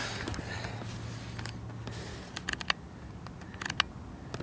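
Light clicks and small knocks in short clusters, a little under three seconds in and again about a second later, over a faint low hum that stops about halfway through.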